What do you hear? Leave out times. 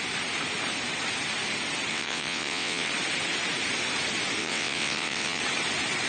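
Rushing water of a rocky stream below a waterfall, a steady rush that grows gradually louder.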